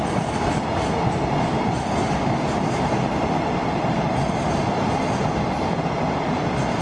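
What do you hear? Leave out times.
Freight train of container flat wagons rolling past close by, a loud steady rumble with the wheels clattering rapidly over rail joints, the clatter thinning out as the last wagons go by.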